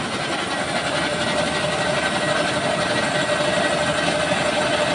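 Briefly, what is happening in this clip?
Heavy tow truck engine idling steadily.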